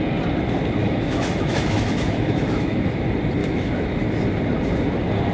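Steady running noise of a CRH5 high-speed train travelling at speed, heard from inside the passenger cabin.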